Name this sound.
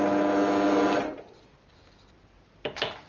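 spray can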